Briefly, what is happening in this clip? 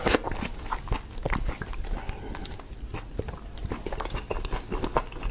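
Close wet chewing, smacking and slurping of a person eating soft boiled pork dripping with chili oil, heard as many irregular short mouth clicks.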